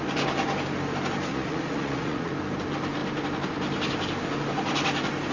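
Painting tool scraping oil paint onto canvas in short rasping strokes, about five of them, laying in a dark underlayer, over a steady low hum.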